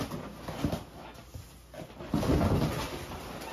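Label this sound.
grunting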